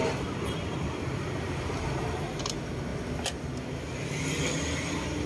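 Toyota Wigo's three-cylinder engine idling with a steady low hum, misfiring on cylinder 2 because the wire to that cylinder's injector is cut. Two short sharp clicks sound near the middle.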